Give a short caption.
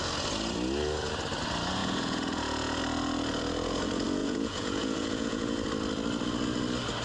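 Enduro dirt bike engine heard up close while riding a trail, its note rising and falling with the throttle.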